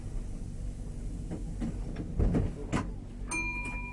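Low, steady rumble of a Tyne and Wear Metro train running between stations, heard from inside the carriage. It is broken by several knocks and thuds, the loudest a low thump about halfway through. Near the end a steady high whine sets in, followed by one sharp knock.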